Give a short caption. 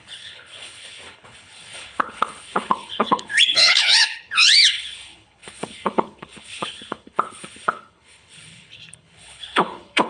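Pet parakeet making sharp clicks and knocks.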